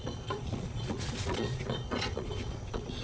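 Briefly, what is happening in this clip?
Rubber deck belt being pulled off the V-pulleys of a Cub Cadet GTX 2100 mower deck: irregular clicks, knocks and rubbing as the belt drags out of the pulley grooves.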